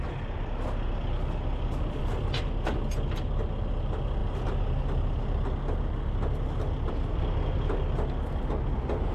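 Heavy diesel tow truck engine running steadily at idle, with its power take-off engaged for the wrecker hydraulics. A few short sharp clicks come about two and a half seconds in.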